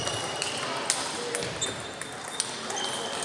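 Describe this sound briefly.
Table tennis balls clicking off bats and tables at several tables at once, an irregular stream of light clicks over a murmur of voices in a large sports hall.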